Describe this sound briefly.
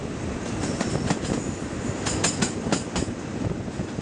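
Class 55 Deltic diesel locomotive D9009 under way, heard from the moving train: a steady dense rumble of its Napier Deltic engines and running gear, with a rush of air and scattered clicks from the wheels on the track.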